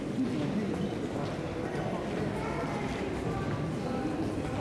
Chartres, France - The cathedral
A quiet day inside the Chartres cathedral.